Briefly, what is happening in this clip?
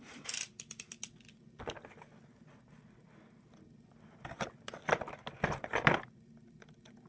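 Cardboard toy box being handled: a few bursts of scraping, tapping and rustling as the box is picked up and turned over.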